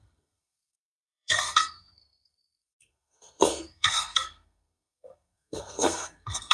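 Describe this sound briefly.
Slurping spicy jhol soup from a spoon.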